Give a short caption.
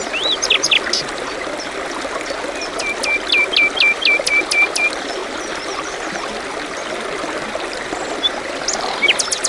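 Birdsong over the steady rush of a flowing stream.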